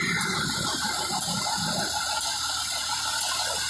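Parked fire engine running, a steady hiss over a low rumble, with a faint tick about once a second.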